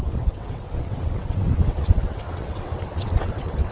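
Wind buffeting the microphone outdoors: an irregular low rumble, with a few faint clicks about three seconds in.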